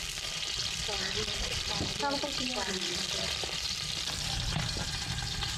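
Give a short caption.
Sliced onions frying in hot oil in a large aluminium cooking pot over a wood fire.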